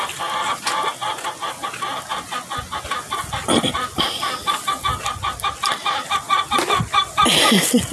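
Chickens clucking: a fast, even run of short repeated clucks, with a louder, lower, wavering animal call in several pulses near the end.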